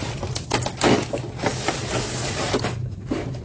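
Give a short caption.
A craft knife slitting the tape that holds a clear plastic blister tray shut: scraping and crackling of tape and thin plastic.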